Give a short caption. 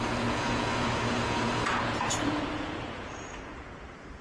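Bryant Preferred Series 4-ton air conditioner condenser shutting down.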